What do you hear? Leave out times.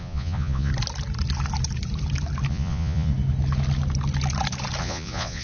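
Hands scooping, squeezing and swishing crumbled sand-and-cement chunks in a basin of water, with water sloshing, pouring and dribbling back off the hands in irregular splashes.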